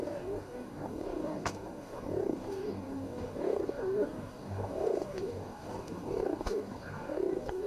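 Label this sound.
pigeon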